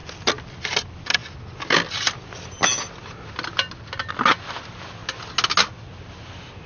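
Hinged steel panels of a Firebox folding camp stove clicking and clinking as it is unfolded and set up: a string of sharp metallic clicks, some briefly ringing, the loudest a little past halfway, stopping about five and a half seconds in.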